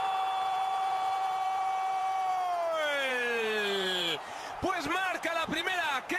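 Spanish football commentator's long goal cry, one shouted note held for about five seconds that slides down in pitch as it ends, announcing a goal just scored. Fast, excited commentary follows.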